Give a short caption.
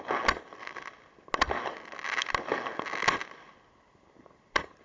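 Fireworks mortar battery firing, heard from right beside the tubes.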